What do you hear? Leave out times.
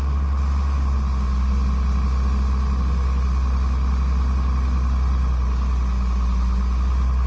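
Crawler excavator's diesel engine running steadily while it digs, a low even drone.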